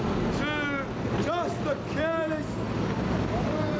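Steady city-street traffic noise from passing buses and cars, with a person's voice heard in three short phrases during the first three seconds.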